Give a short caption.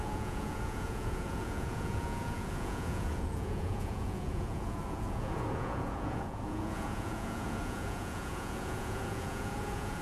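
In-car sound of a BMW M240i race car's engine pulling in fifth gear, with a whine that rises slowly with speed.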